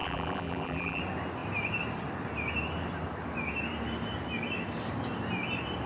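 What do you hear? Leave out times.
Outdoor ambience: birds calling in runs of short, repeated, downward-hooked chirps, with fainter high chirps, over a steady low background rumble.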